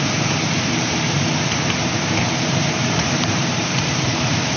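Chapli kebabs sizzling steadily in a large, wide pan of hot oil, with a low steady hum underneath.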